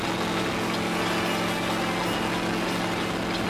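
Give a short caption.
Rotax 912 engine and propeller of an Airborne XT-912 microlight trike running at a steady drone as the trike rolls down the runway for takeoff, heard from on board.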